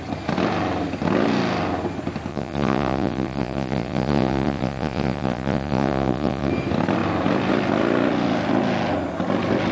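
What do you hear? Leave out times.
Drag-racing motorcycle engine running at the starting line, its pitch rising and falling again and again as the throttle is blipped.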